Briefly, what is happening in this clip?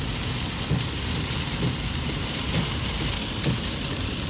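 Heavy rain falling on a moving vehicle's windows and body, heard from inside the cab, over steady engine and road noise.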